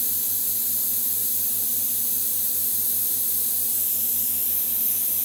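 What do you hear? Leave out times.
CNC router's vacuum suction bed pump running: a steady, loud hiss with a low hum beneath, the high whistle in it drifting in pitch now and then.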